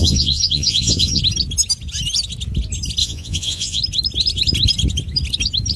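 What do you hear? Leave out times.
Goldfinch singing: long runs of fast twittering and trills.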